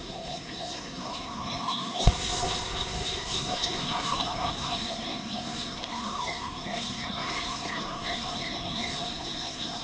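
Birds chirping and trilling repeatedly over a steady faint drone, with a sudden loud thump about one and a half seconds in that fades away over about two seconds.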